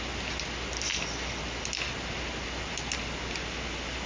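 Computer mouse button clicking, a few short clicks, some in quick pairs, as points are picked on screen.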